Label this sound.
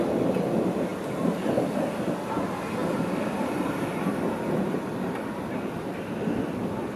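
thunder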